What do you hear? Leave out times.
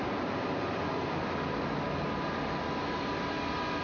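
Loud, steady drone of a tugboat engine room's running machinery.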